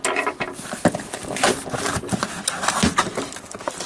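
A cardboard box and its packaging being handled and opened: a string of sharp clicks and taps with light rustling.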